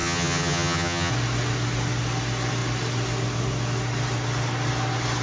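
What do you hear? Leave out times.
A machine motor running steadily: a constant low hum with a few steady higher tones over an even rushing hiss.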